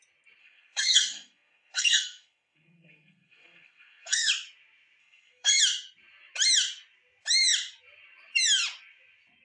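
Alexandrine parakeet giving seven short, loud calls, each rising and then falling in pitch, about a second apart with a longer gap after the second.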